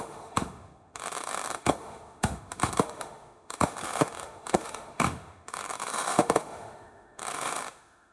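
Aerial fireworks fired from the ground in quick succession. Sharp bangs of launches and bursts come every half second or so, with stretches of hiss and crackle from the bursting stars, and die away near the end.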